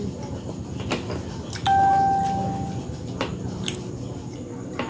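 A single chime-like ding about one and a half seconds in, one clear tone that fades over about a second. Around it, small clicks and mouth sounds of eating by hand.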